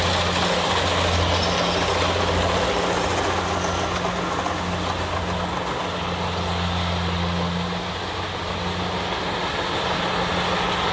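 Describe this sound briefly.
Kubota DC-70 Plus rice combine harvester working in standing rice: a steady diesel engine hum under the broad mechanical din of the cutting and threshing gear.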